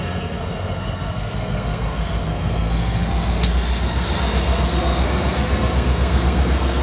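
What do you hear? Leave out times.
CSX diesel locomotives approaching at low speed.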